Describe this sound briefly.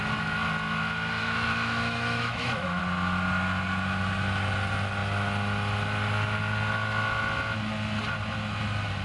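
Caterham Seven race car's engine heard from its open cockpit, running hard through a lap, its pitch repeatedly falling on braking and climbing again under acceleration.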